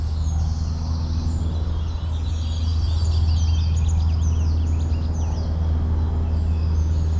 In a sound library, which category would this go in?
Soundscapes > Nature